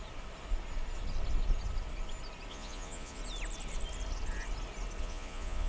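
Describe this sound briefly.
Wind rumbling on the microphone, rising and falling.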